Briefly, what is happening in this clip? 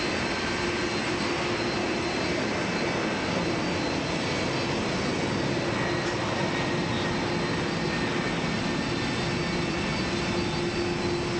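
Airbus A330 jet engines at taxi idle.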